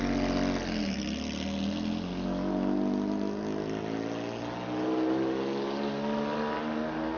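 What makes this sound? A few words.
car engine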